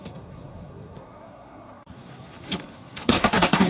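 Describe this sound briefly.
Keys jangling and metal clicks and clatter from a steering-wheel lock bar being handled and fitted on a truck's steering wheel.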